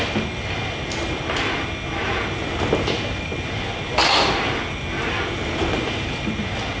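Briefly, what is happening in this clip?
Four-metre humanoid robot walking sideways.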